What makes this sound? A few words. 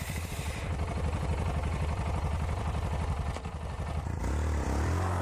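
motorcycle engine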